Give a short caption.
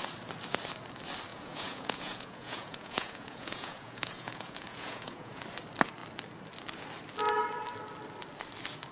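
Small fire of dry leaves and twigs crackling, a dense irregular run of sharp snaps and pops.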